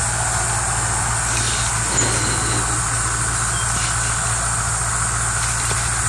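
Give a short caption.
Steady high drone of insects with a constant low hum under it, and a few faint brief noises.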